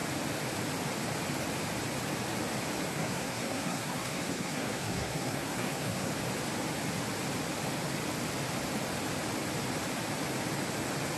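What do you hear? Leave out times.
Waterfall pouring over rock ledges: a steady, unbroken rush of water.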